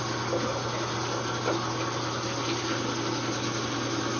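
Water running steadily from a bathroom sink tap as a face is rinsed under it.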